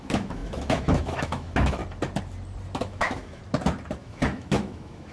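Roller skates clattering on concrete: irregular sharp knocks and scrapes of the wheels and boots, several a second.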